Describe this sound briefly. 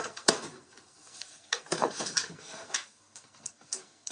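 Quick-release bar clamps being taken off a plywood forming press and put down, with irregular clicks, knocks and clatter, and the plywood boards being shifted by hand.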